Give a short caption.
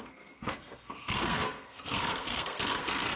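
Metal clicks and knocks as a tool is set on a rusted radiator core support bolt.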